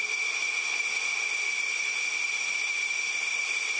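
Dassault Rafale fighter's jet engines idling on the ground: a steady high whine over a hiss.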